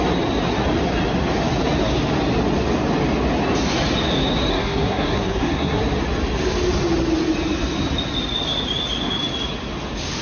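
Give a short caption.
R46 subway train pulling into the station and braking to a stop: a loud steady rumble of wheels on rail that dies down as it slows.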